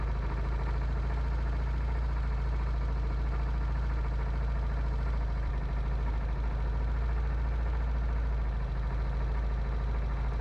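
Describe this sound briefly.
Go-kart engine heard from onboard.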